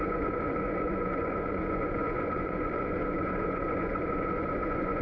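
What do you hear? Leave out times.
Polaris Sportsman 570 ATV's single-cylinder engine running steadily while riding.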